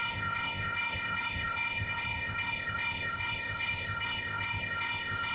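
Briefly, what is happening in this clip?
Railway level-crossing warning bells ringing continuously, a rapid steady ringing over a low rumble. They are sounding while the booms are down and the red lights flash, warning of an approaching freight train.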